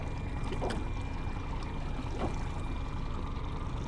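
Water lapping and splashing against a small boat's hull, over a steady low rushing noise, with a few brief soft splashes.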